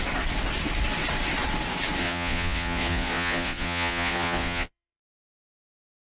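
Hail and rain pelting down on an inflated car cover, lawn and pavement: a dense, loud clatter of small hits. It cuts off suddenly about four and a half seconds in.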